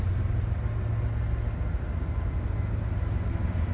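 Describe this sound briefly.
Steady low rumble as a CSX GE ES44DC diesel locomotive approaches at the head of a freight train.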